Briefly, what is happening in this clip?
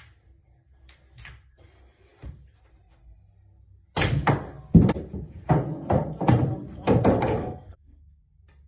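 Pool balls knocking on a pool table.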